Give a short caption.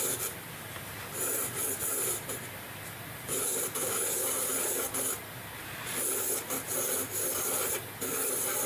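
Pencil scratching across sketchbook paper while sketching, in about six bursts of quick back-and-forth strokes separated by short pauses.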